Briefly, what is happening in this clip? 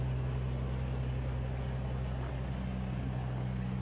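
A boat engine running steadily at close range, a low even hum that holds for the whole stretch, with water churning.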